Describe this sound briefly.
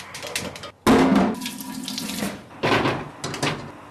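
Kitchen clatter around a gas range: a quick run of clicks and knocks.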